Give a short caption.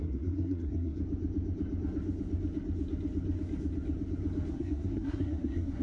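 Underfloor machinery of a stopped 719 series electric train running with a steady, rapidly throbbing low hum.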